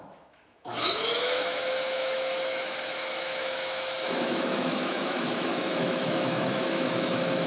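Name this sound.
texture sprayer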